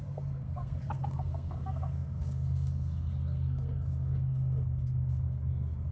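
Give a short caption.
Chickens clucking softly a few times.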